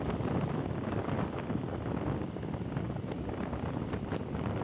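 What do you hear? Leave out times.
Steady rush of wind buffeting the microphone on a moving motorcycle, with road and engine noise from the ride underneath.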